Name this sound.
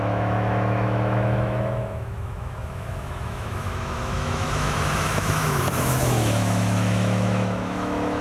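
truck exhaust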